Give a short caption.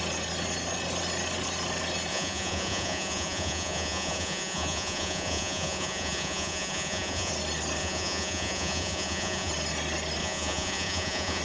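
Borehole drilling rig running steadily, a deep unchanging machine drone under the rushing hiss of water and cuttings spraying out of the hole around the drill pipe.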